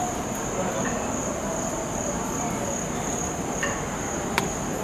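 Crickets trilling in a steady, unbroken high chorus, with a couple of sharp clicks near the end.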